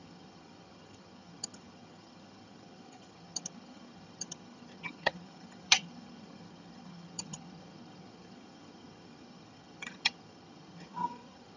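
Computer mouse button clicking over a very quiet background: single clicks and quick double clicks every second or two, the loudest about five and a half seconds in.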